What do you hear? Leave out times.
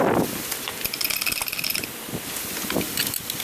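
Rustling and light metal clicks and clinks of gloved hands working on parts on top of an engine.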